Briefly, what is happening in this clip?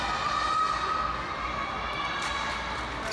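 Badminton rally in a reverberant sports hall.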